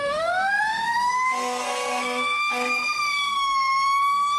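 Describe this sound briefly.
Fire truck siren, its pitch repeatedly swept up quickly and let fall slowly, with several blasts of the truck's air horn mixed in.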